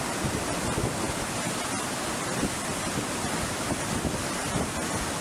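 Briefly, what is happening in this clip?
Creek in flood after a major rainstorm, turbulent muddy water rushing loudly through rapids.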